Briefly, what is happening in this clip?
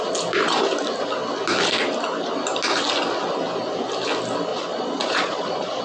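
Eating sounds of a mouthful of spaghetti with mortadella.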